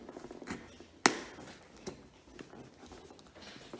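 A pointed hole-poking tool punched through a paper template into a cardboard box: an irregular series of short, sharp taps and pops, the loudest just over a second in.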